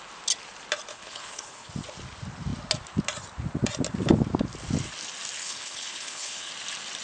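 Chicken, carrots and tomatoes frying in a metal pot over a campfire. A metal spoon stirs and knocks in the pot in the middle, then the food sizzles steadily.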